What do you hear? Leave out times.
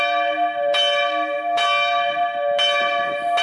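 Single Rincker-cast bronze church bell, strike tone d'', swinging and struck by its clapper at a steady, even pace, each stroke ringing on into the next.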